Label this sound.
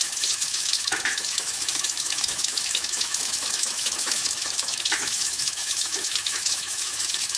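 running water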